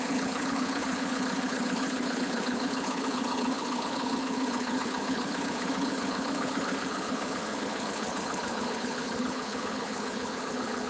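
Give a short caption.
Two-cylinder diesel engine of a Vladimirets T-25A1 tractor running steadily at idle, with an even, unchanging beat.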